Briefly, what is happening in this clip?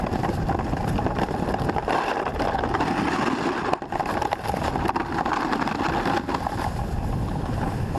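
Snowboard running fast over packed snow, a steady rushing scrape with wind buffeting the action camera's microphone, and a faint steady tone underneath.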